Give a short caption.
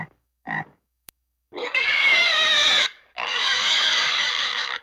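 Animal calls in two runs.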